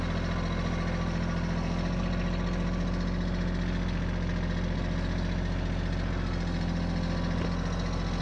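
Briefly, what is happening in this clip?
Compact tractor engine starting on the key and running.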